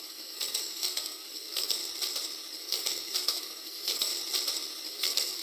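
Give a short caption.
Toy train's small electric motor and gears running as it travels along its plastic track, giving a steady mechanical whirr and rattle.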